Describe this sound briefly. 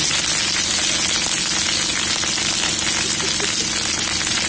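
Beaten salted duck egg frying in hot oil in a wok: a steady sizzle with many fine crackles.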